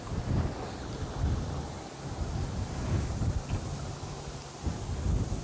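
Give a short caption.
Wind buffeting a moving microphone as it travels at wheel height with a riding electric unicycle, making an uneven low rumble with gusty thumps.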